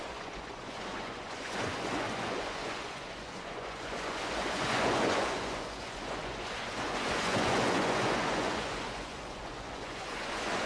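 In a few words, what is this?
surf noise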